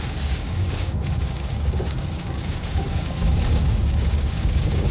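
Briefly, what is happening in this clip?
Driving noise heard inside a vehicle's cabin on a rain-soaked highway.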